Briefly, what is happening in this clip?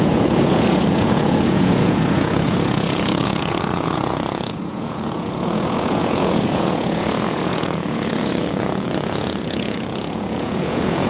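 Several go-kart engines buzzing at speed as the karts lap the track.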